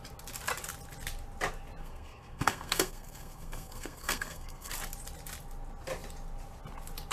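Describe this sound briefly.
Irregular crinkling and sharp clicks of foil trading-card packs and cards being handled, over a faint steady tone.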